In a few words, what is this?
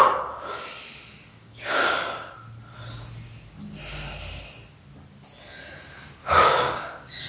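breathing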